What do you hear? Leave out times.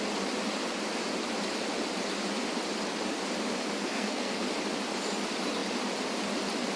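Small waterfall pouring over rocks into a river pool: a steady, unbroken rush of water with almost no low rumble.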